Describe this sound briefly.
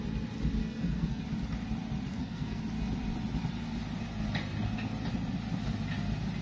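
Diesel engines of a crawler excavator and a stuck, loaded hardtop 4x4 running together as a steady low drone, with scattered light metallic clicks.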